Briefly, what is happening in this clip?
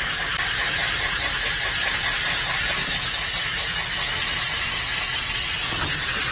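Water spraying steadily from a hand-held hose nozzle onto a husky's wet, lathered coat and the steel tub, a continuous hiss with a low rumble underneath.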